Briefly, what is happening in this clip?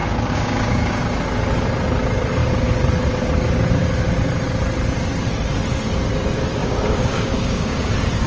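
A 2005 Ford Transit short-wheelbase van's diesel engine idling steadily.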